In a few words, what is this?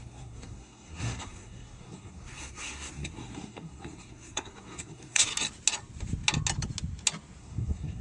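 car door cable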